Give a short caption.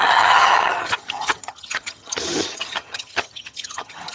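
Close-miked eating of spicy malatang with coriander: noodles and broth slurped in several long draws, with wet chewing and many quick mouth clicks between them.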